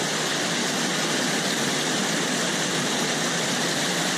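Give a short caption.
Steady rush of a waterfall and mountain stream pouring over boulders, an even hiss at a constant level.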